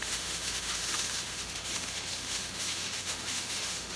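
Plastic bubble wrap rustling and crinkling as it is handled and pulled loose from a camera, a soft continuous crackle over a low steady hum.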